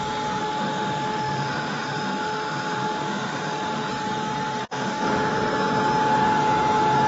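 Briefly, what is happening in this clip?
Handheld craft heat gun running steadily with a blower whine, drying wet paint on a paper journal page.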